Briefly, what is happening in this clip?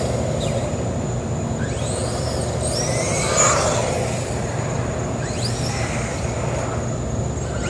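Dromida RC buggy's brushless motor whining as it is driven around, rising and falling in pitch again and again as it speeds up and slows.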